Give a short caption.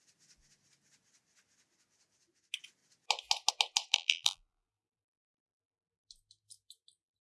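Slime being worked by hand, with short bursts of quick crackling pops and faint scraping or rustling between them.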